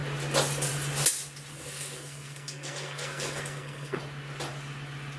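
Steel tape measure being extended up a wall to the ceiling, with a few clicks and knocks of the tape and its case, the loudest about a second in, over a steady low hum.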